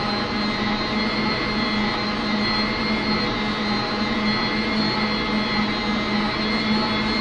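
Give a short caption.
Arno Planetária Essential stand mixer running steadily, its beaters whipping a milk-based ice cream mixture to build up its volume; an even motor hum and whir that does not change.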